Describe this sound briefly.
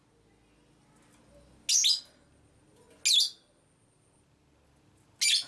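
Lovebird calling.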